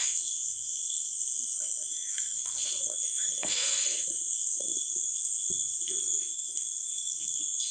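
Steady high-pitched drone of insects in forest, with a few short chirps near the end.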